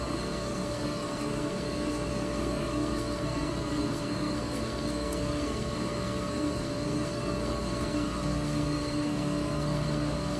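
A steady hum with several held tones; a lower tone joins in near the end.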